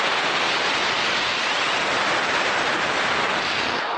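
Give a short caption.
Steady, loud rushing noise on an onboard camera's microphone.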